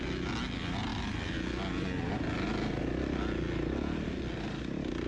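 Dirt bike engine running steadily while riding.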